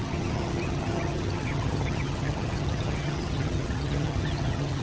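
Outdoor background: a steady low rumble with faint, scattered short bird chirps.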